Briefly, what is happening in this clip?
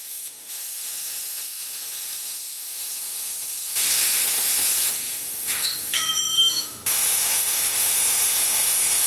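Angle grinder with a cut-off wheel cutting through steel square tubing, a high whine over a dense hiss, in several separate stretches with short breaks between them.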